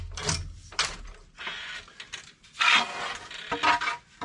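Wooden boards knocking and scraping as they are handled and laid down on a concrete floor: several sharp knocks in the first second, a longer scrape about three seconds in, and more knocks near the end.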